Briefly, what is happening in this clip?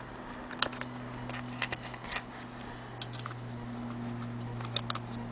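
Scattered light clicks and taps as fingers handle a cast-iron Willcox & Gibbs hand-crank wheel and its fittings.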